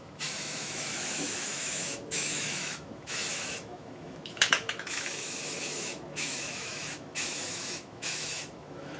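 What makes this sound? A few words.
spray paint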